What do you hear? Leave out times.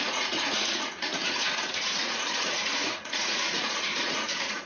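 Marbles rolling and clattering through a marble run, circling a plastic spiral funnel bowl and running along wooden tracks.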